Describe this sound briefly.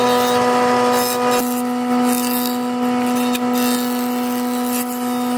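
Jointer running with a steady whine and a planing hiss as a board is fed across the cutterhead.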